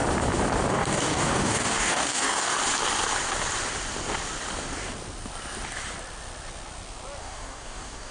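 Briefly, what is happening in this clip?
Wind rushing over the microphone, with skis sliding on packed snow, while skiing downhill.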